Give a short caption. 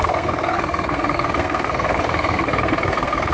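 Sonalika DI 47 RX tractor's diesel engine running steadily as the tractor drives through muddy ground and up a grassy bank, with a couple of short sharp knocks.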